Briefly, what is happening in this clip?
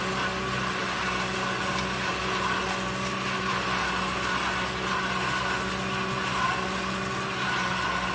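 Tractor engine and its tractor-mounted corn silage forage harvester running steadily while chopping standing corn and blowing the chopped silage into a trailer, an even mechanical hum with a steady whine over it.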